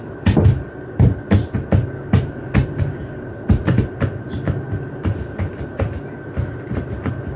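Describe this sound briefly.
Pencil and hands tapping and handling a paper sheet on a tile floor.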